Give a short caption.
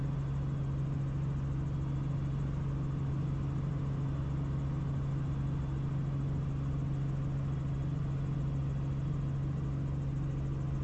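Helicopter in flight: steady engine and rotor drone with a strong low hum and a pulsing rumble beneath it, unchanging throughout.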